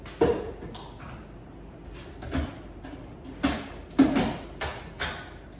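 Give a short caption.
Scattered knocks and clunks of kitchen things being handled and set down on a countertop, about eight of them.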